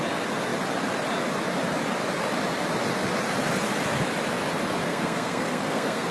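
Flash floodwater rushing through a street: a steady, even rushing of fast-moving water.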